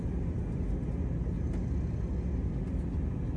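Airbus A321 cabin noise in flight: a steady low rumble of airflow and jet engines with a faint constant hum.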